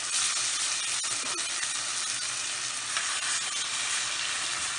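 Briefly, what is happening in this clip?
Marinated chicken pieces frying in smoking-hot vegetable oil in a metal pot.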